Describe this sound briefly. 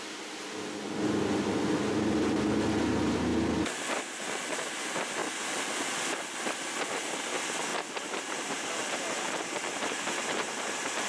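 Motorboat running at speed.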